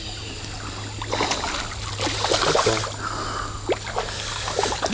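Shallow river water splashing and sloshing in irregular bursts around the legs of a person wading in the current.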